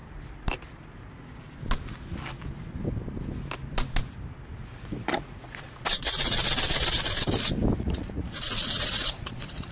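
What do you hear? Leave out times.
A forging hammer striking a flint striker blank of old file steel on an anvil, about ten sharp ringing blows at an irregular pace.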